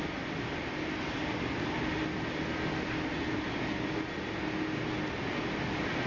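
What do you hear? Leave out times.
Loud, steady mechanical rumble and hiss with a constant low hum.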